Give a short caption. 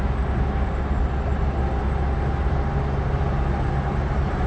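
Red Peterbilt semi-truck running at highway speed alongside, a steady diesel drone mixed with heavy tyre and wind noise.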